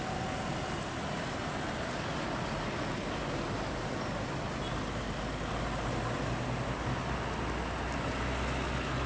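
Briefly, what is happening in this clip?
Heavy diesel trucks, container tractor-trailers and a cargo truck, driving past close by with steady engine rumble and road noise.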